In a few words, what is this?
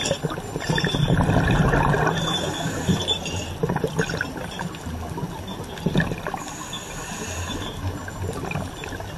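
scuba bubbles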